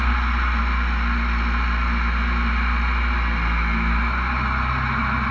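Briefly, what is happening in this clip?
Mini jet boat's engine running steadily at cruising speed, with the rush of water and wind over the hull.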